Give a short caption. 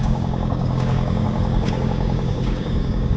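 An engine running steadily.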